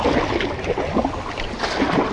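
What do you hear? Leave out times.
A stand-up paddle's blade splashing into seawater stroke after stroke, with water lapping against the paddleboard's hull.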